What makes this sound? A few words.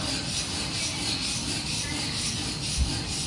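scraping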